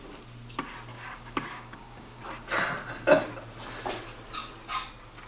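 Light knocks and clatter of a plastic five-gallon bucket being handled, with a few short scratchy strokes of a marker writing on its side near the end.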